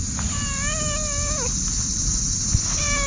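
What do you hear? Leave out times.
Black cat meowing.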